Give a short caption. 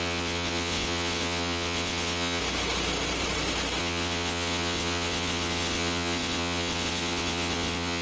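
Woodland Mills HM126 portable band sawmill running on its gas engine, the band blade cutting through a log, a loud steady whine and drone.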